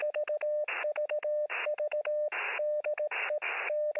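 Morse code heard over a radio receiver: a single mid-pitched beep keyed in short and long marks (dots and dashes), with static hiss welling up in the longer gaps between characters.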